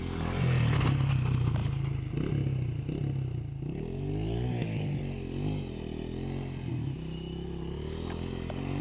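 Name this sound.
dirt bike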